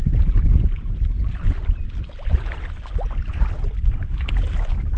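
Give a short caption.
Wind rumbling and buffeting on the microphone, with water splashing and sloshing throughout.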